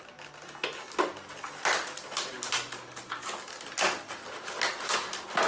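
Clear plastic blister packaging of an action figure crackling and clicking irregularly as the figure's parts are pulled out of the tray, with a few sharper snaps.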